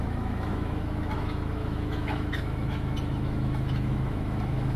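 Can-Am side-by-side UTV engine running steadily while driving, heard from inside its enclosed cab, with a few light clicks and rattles.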